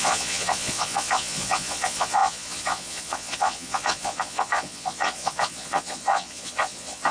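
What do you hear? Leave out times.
Wooden spatula stir-frying beef, onion and capsicum in a hot frying pan: a steady high sizzle under rapid, irregular clacks and scrapes of the spatula against the pan.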